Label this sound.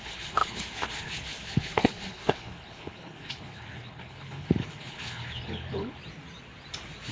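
rubbing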